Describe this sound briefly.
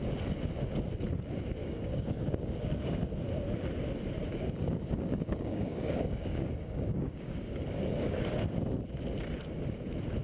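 Wind buffeting the microphone during a descent down a ski slope: a steady, loud low rumble with no pauses.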